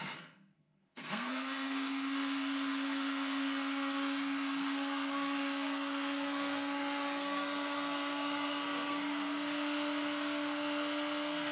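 Electric countertop blender motor grinding dried chimichurri herbs to powder. It is switched off just after the start and spins down, then restarts about a second in and runs at a steady pitch before winding down near the end.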